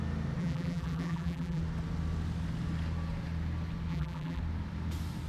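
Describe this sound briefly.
Heavy diesel dump-truck engines running close by, the engine note shifting a couple of times, with about four short hisses of air brakes.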